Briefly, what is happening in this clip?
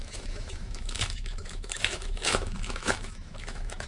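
Plastic wrapper of a Panini Elite football card pack being torn open and crinkled by hand.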